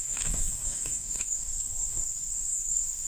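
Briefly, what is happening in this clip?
Steady high-pitched chirring of insects in the grass, with a few irregular low thumps and rustles close to the microphone.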